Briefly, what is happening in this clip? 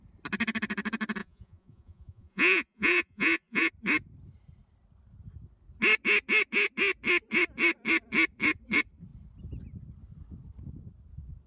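Duck call blown close by: several series of loud quacks, including a long run of about fifteen, with single quacks between.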